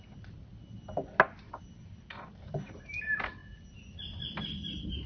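Sharp knocks and clicks as a crab net is hauled hand over hand into a small boat, the loudest about one and a half seconds in. A short high bird call sounds about three seconds in.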